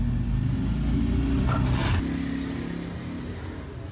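A motor vehicle's engine running as a low, steady hum, with a short hissing scrape about two seconds in; the hum then drops off suddenly, leaving a fainter one.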